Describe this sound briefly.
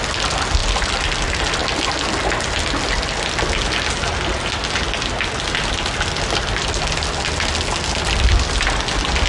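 Heavy rain pouring down and splashing on a wet surface: a dense, steady hiss of drops.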